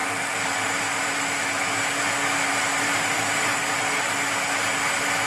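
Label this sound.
blender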